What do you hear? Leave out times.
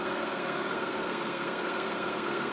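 A 2000 Ford Focus's 2.0 SOHC four-cylinder engine idling steadily, with a steady high tone running through it.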